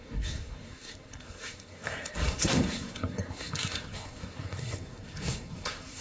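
Shovels scraping into stony ground and loads of manure thrown into a pickup truck's metal bed: scattered knocks and scrapes, the loudest thud about two and a half seconds in.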